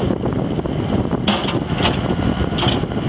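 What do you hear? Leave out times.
Daewoo Solar 55V midi excavator's diesel engine running while the boom and arm are worked.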